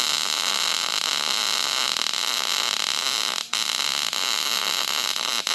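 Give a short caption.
MIG welder tack-welding a steel frame.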